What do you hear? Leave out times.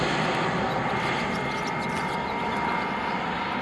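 Airbus A320's twin turbofan engines at takeoff thrust as the airliner climbs out overhead.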